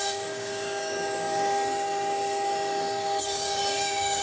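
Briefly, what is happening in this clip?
CNC router spindle running with a steady whine as its bit cuts wood.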